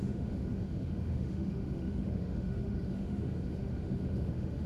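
Steady low rumble in the cabin of an Airbus A350-900 taxiing, with its Rolls-Royce Trent XWB engines running and a faint steady whine above the rumble.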